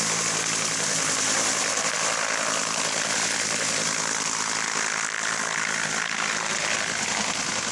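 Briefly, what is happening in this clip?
Bell UH-1 Iroquois helicopter with its two-blade main rotor chopping steadily over the running turbine. It lifts off the ground and flies away low across the field, and the sound stays loud throughout.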